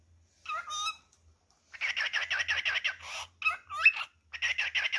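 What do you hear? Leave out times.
Male cockatiel singing. A short call comes first.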